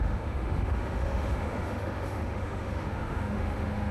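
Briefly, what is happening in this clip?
Off-road vehicle driving slowly over a rough dirt track, heard from inside the cabin: a steady low rumble of engine and tyres.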